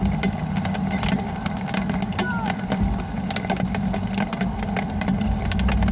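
Raindrops striking an umbrella close by, heard as many irregular sharp ticks, over a steady low hum.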